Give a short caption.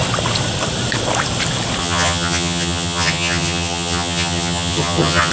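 Water trickling and sloshing steadily, with scattered light clicks and splashes.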